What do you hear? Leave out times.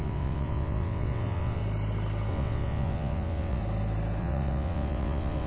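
Diesel engines of a JCB 3DX backhoe loader and a farm tractor running steadily, a constant low hum with no breaks, while soil is loaded into the tractor's trolley.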